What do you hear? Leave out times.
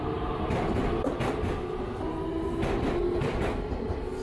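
A train running on rails: wheels clicking over rail joints in irregular knocks, with a steady whine that rises in pitch.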